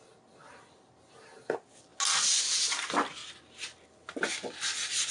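Sheets of old paper being handled by gloved hands, rustling and sliding against each other and over a grooved scoring board. A light click comes about one and a half seconds in, then a louder rustling sweep that fades and returns as shorter scrapes.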